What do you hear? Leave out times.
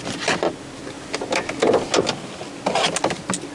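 Ford Windstar minivan driving slowly over a loose gravel slope: a steady engine hum, with gravel crunching and crackling under the tyres.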